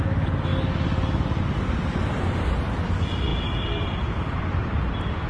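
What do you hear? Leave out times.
Steady road traffic on a busy city road: cars, auto-rickshaws and motorcycles running past in a continuous rumble.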